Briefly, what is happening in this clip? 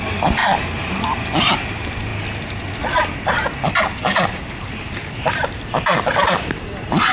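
A vehicle passes along the road.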